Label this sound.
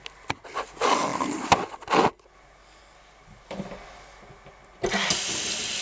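water tap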